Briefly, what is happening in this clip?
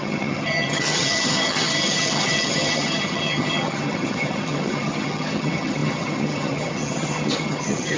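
Sheffield Supertram heard from inside the car as it draws into a stop. It runs with a steady rumble.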